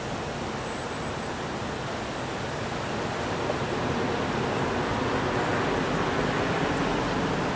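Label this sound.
snowstorm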